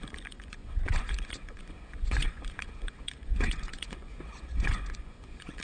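Dynamax soft-shell medicine ball being thrown and caught back and forth in a steady rhythm, one slap of the ball in the hands about every second and a quarter, five times.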